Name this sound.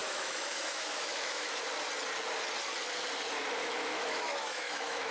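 race car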